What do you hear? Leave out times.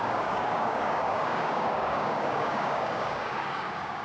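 Road traffic going by: a rushing noise that swells and fades as vehicles pass, several times over.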